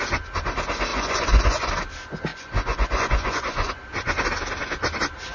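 Paintbrush strokes scratching across a stretched canvas, a faint scratchy hiss chopped up by several abrupt cuts, with a soft low thump about a second in.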